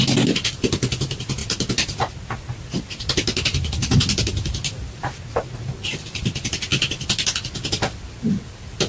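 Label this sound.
dough sheets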